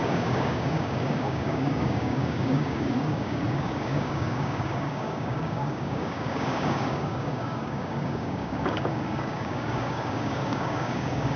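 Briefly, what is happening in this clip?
Racing jet skis running at speed offshore, a steady engine drone mixed with surf and wind noise.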